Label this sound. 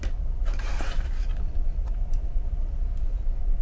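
cardboard box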